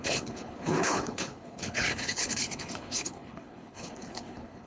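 A serving utensil scraping and rubbing against the inside of an aluminium pot in several short strokes as soft, milk-soaked bread halwa is lifted out. The loudest scrape comes about a second in.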